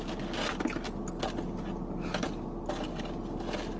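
A few sharp clicks and light rustling from things being handled inside a car, with one louder click about two and a half seconds in, over a steady hum.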